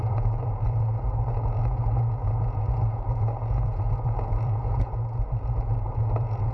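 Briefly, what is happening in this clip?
Steady low rumble of wind and road vibration on a handlebar-mounted GoPro Hero 4 while a bicycle rolls along a concrete path.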